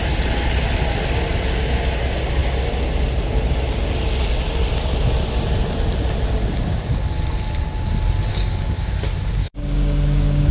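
A steady rushing noise with a faint hum. About nine and a half seconds in it cuts abruptly to the steady, humming run of a fire tanker truck's engine.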